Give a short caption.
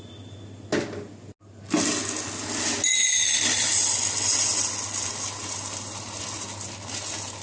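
Aluminium pressure cooker vessels knocking and clinking on a steel gas stove.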